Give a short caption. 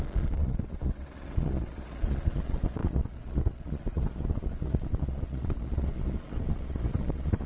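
BMW dual-sport motorcycle running at low road speed, its engine mixed with wind buffeting the microphone.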